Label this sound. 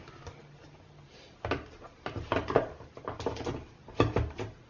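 cardboard box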